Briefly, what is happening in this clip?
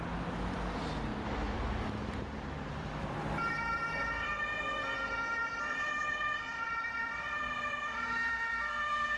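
Red Cross ambulance's two-tone siren alternating steadily between two pitches, signalling an emergency run.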